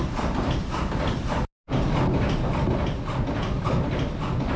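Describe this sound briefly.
Old-style sawmill running: the saw and log-carriage machinery clatter in a fast, steady mechanical rhythm as a timber is sawn.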